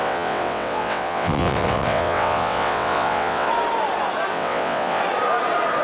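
A single sharp crack of a pitched baseball striking about a second in, over steady ballpark crowd murmur.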